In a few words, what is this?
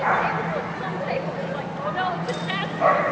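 dog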